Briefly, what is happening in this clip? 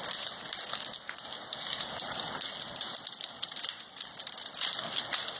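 Vegetation burning at the edges of an expanding lava pond: irregular sharp crackles and pops.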